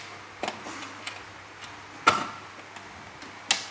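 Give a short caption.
Patch cord plugs being pushed into and worked in the terminal sockets of an op-amp trainer panel: a run of irregular light clicks and knocks, with cord rustle.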